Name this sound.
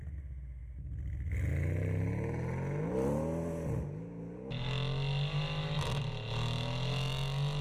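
car exhaust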